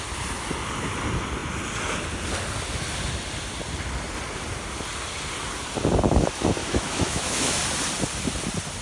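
Small Mediterranean waves breaking and washing up a sandy beach, with wind buffeting the microphone. The wind noise gets louder in a burst about six seconds in, and a hissing wash of surf follows.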